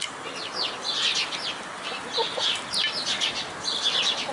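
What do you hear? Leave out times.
Brown laying hens clucking now and then while feeding, with scattered sharp clicks of beaks pecking at a metal bowl of pasta. Busy high chirping of small birds runs throughout.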